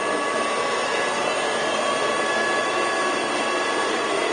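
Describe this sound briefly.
Miele Scout RX3 robot vacuum cleaner running on carpet: a steady whir of its suction fan and brushes, with a constant high-pitched whine over it.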